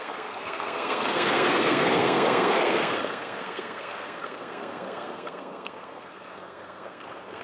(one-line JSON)
{"title": "Ars-en-Ré, France - The sea on a jetty", "date": "2018-05-22 10:00:00", "description": "On a jetty, the beautiful waves during a time when the sea is going slowly to low tide.", "latitude": "46.19", "longitude": "-1.51", "timezone": "Europe/Paris"}